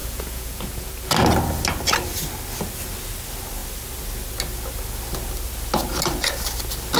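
Plastic locking tabs on a dishwasher motor bracket being pried loose with a small flathead screwdriver: a sharp click about a second in and another near the end, with lighter ticks of tool on plastic between.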